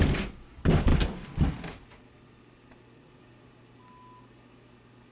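A person thrashing and falling to the floor, a few loud thumps and scuffs in the first two seconds. Then a faint low hum, with one short beep about four seconds in.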